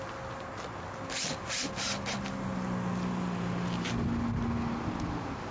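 Cordless drill driving self-tapping screws through a stainless-steel template into a plastic bumper cover: four quick trigger bursts about one to two seconds in, then a steady low motor hum for a couple of seconds with a single click.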